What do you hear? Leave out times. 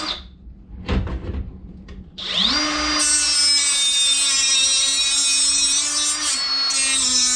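Ryobi angle grinder cutting through metal wiring channel with a cut-off wheel.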